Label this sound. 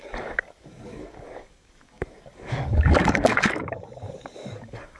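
diver bubbles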